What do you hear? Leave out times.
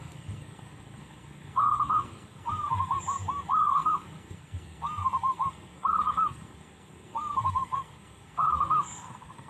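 Zebra dove (perkutut) cooing.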